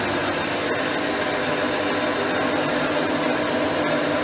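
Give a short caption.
Dean Smith & Grace 1307 gear-head lathe running under power with its power cross-feed engaged: a steady mechanical hum with several steady tones from the gears.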